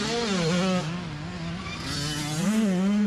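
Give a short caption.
Youth dirt bike engines racing past one after another, their pitch rising and falling over and over as the riders rev up and shift.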